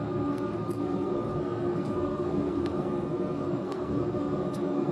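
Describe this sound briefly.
A steady mechanical drone with a constant whine, like a motor running in a workshop.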